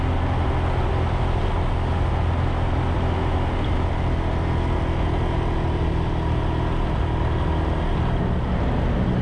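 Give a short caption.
Motor scooter engine running steadily as it climbs a hill, with road and wind noise.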